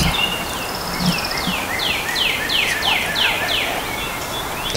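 A songbird singing a run of six or seven clear notes, each falling in pitch, a few a second, after a short high trill; other birds chirp softly around it. A single sharp click comes near the end.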